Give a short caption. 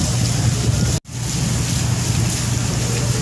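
Steady low drone of a wooden river taxi boat's engine running under way.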